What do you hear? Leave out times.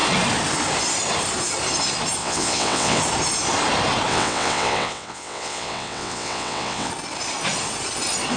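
EF210 electric locomotive hauling a long container freight train past close by: steady rumble and clatter of the wagons' wheels on the rails, with high wheel squeal at times.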